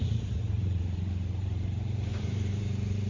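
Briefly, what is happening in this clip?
Street traffic.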